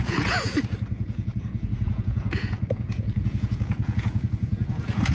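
Suzuki RM-Z250 four-stroke motocross bike being kick-started: two hard kicks, one just after the start and one near the end, over a steady, rapid low pulsing.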